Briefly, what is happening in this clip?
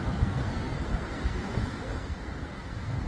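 Wind buffeting the microphone over the steady wash of surf breaking on rocks.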